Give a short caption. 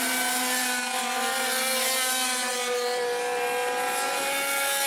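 Several pocket bikes' small two-stroke engines buzzing at high revs in a race, their pitches rising and falling as the riders rev up and ease off.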